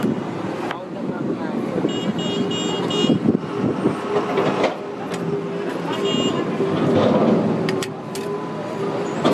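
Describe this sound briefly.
Steady road traffic with vehicle horns sounding repeatedly.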